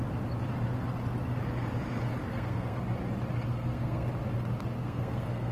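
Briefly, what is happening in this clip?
Steady rolling rumble and low hum of a model railroad ore train running along the layout track, its string of ore cars passing at an even speed.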